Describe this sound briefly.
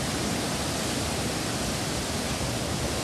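Small waterfall pouring into a rocky river pool: a steady rush of falling and churning water.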